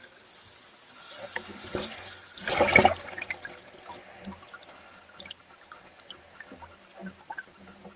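Water splashing and gurgling around a waterproof camera case at and below the waterline. There is one loud splash about two and a half seconds in, followed by scattered small pops and clicks of bubbles.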